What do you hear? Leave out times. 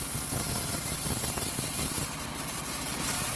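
Homemade bandsaw mill running as its blade rips lengthwise through an old teak beam.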